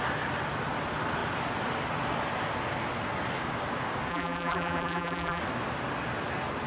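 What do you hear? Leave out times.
Steady road-traffic noise: cars driving across the level crossing, a continuous rumble and tyre hiss with a faint steady hum underneath.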